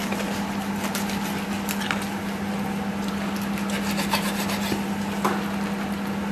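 Kitchen knife slicing and scraping through a raw salmon head on a wooden cutting board, with scattered faint ticks as the blade meets the board. A steady low hum runs underneath.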